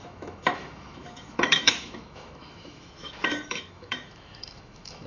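Short steel angle-iron pieces and a bolt clinking and knocking as they are handled and set against a wooden block. There are several separate metallic clinks, a quick cluster of them about two seconds in, and some ring briefly.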